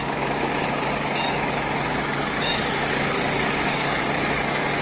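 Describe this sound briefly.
Parked fire engines' engines idling steadily.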